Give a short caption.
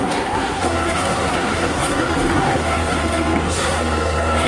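McNeilus ZR side-loader garbage truck running hard with a steady hydraulic whine as its automated arm works, with a few short clanks and air hisses.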